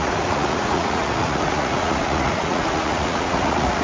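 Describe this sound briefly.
Muddy floodwater of a swollen river (wadi) rushing over its gravel bed in a steady, loud, even rush.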